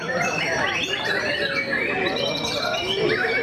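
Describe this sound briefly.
Many caged white-rumped shamas (murai batu) singing at once, a dense, unbroken tangle of overlapping whistles, glides and rapid chattering phrases.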